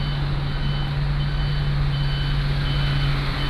National Museum of Prehistory, Taitung City - Fountain
Fountain, The weather is very hot
Zoom H2n MS +XY